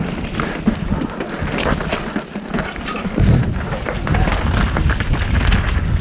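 Mountain bike rattling along a rough trail: repeated knocks and clatter of tyres and bike on stones, with a heavier low rumble from about three and a half seconds in.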